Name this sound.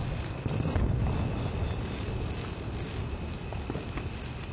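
fireworks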